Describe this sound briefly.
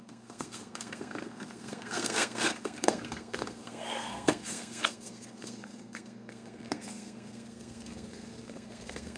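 Cardboard box and plastic packaging being handled while a box is opened: scattered taps, scrapes and crinkles.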